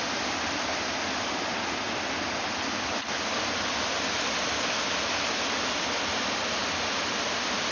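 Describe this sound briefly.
Small waterfall on a stream, a steady, even rush of falling water.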